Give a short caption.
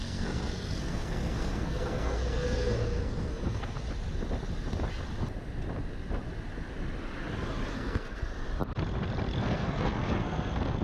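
Loud, steady wind roar buffeting the action camera's microphone on a road bike ridden at speed into a strong headwind.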